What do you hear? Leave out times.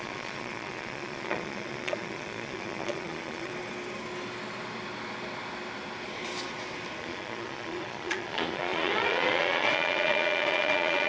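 1968 Clausing Colchester 8050 geared-head lathe running with a steady hum.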